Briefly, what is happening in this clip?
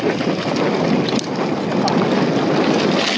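Mountain bike rolling fast down a dry, rocky dirt trail: tyres crunching over dirt and loose stones and the bike rattling, with scattered sharp knocks and steady wind noise on the microphone.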